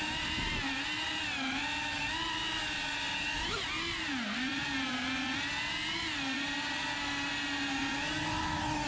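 FPV quadcopter's electric motors and propellers whining steadily, the pitch sagging and rising again several times as the throttle is worked.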